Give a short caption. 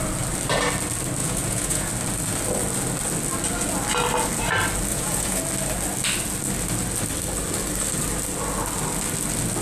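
Rava (semolina) dosa frying in oil in a pan, a steady sizzle as it crisps, broken by a few short sharp clicks.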